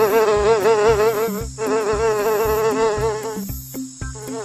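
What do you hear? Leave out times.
A fly buzzing.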